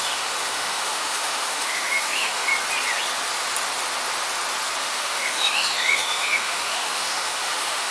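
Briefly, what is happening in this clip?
Rain falling steadily.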